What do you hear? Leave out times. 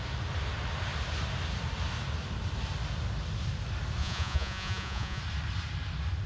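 Boeing 777's twin GE90 turbofan engines spooling up to takeoff thrust.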